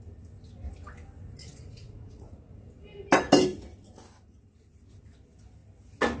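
Metal spoon clinking against the glass dessert bowls and the pot while caramel sauce is poured, in two quick pairs of clinks about three seconds apart, over faint room noise.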